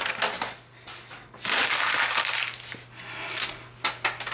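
Papers and desk clutter being rummaged through and crumpled: a string of crinkling rustles with a few sharp clicks, loudest about one and a half seconds in.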